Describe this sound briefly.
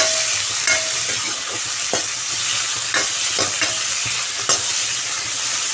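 Chopped capsicum and tomato sizzling in hot oil in a steel kadai while a metal spoon stirs them, clinking and scraping against the pan.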